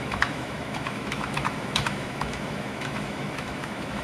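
Computer keyboard typing: a quick, irregular run of faint key clicks as a password is keyed in.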